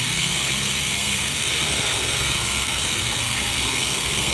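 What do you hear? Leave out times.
Road bike's rear freehub clicking steadily as the rear wheel spins freely on a stand.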